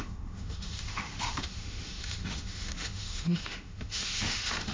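Paper and plastic mail packaging being handled and rustled, with scattered small clicks over a steady low hum; a short low sound about three and a half seconds in, then a louder stretch of rustling near the end.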